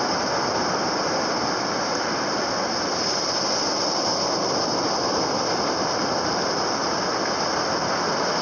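Shallow surf washing in over sand and around wooden posts, a steady foamy wash of water that swells a little about three seconds in.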